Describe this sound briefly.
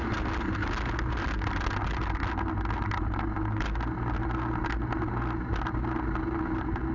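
Personal watercraft (jet ski) engine running at speed with a steady drone, over rushing water and frequent sharp splashes of spray striking the hull and camera, with low wind rumble.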